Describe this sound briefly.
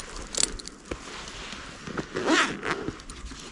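Rummaging in an open backpack.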